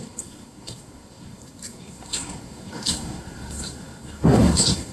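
Close-up eating sounds: soft chewing and wet mouth clicks, with the squish of fingers mixing rice and mustard fish curry on a plate. A louder, short thump-like burst comes about four and a half seconds in.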